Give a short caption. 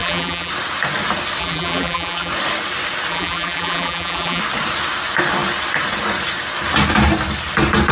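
Thick tomato masala with chicken and peppers sizzling in a non-stick wok as a spatula stirs it, with a few sharp clicks of the spatula on the pan.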